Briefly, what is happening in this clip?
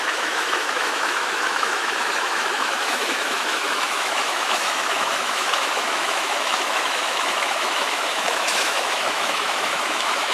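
Steady rushing of a stream's running water, with a few sharp clicks over it.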